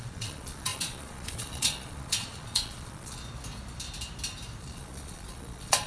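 Mr. Heater propane cone heater: irregular sharp ticks and clicks from the heater, about one or two a second, over a low steady rumble.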